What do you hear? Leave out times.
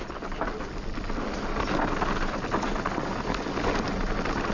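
Commencal Meta TR mountain bike descending a bike-park trail: a steady rush of tyres on dirt, with frequent knocks and rattles from the bike over bumps.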